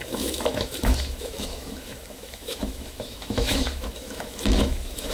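Shredded cabbage slaw being pushed by hand into a glass mason jar: scratchy rustling and scraping of the vegetables against the glass, with two dull knocks, about a second in and again near five seconds in.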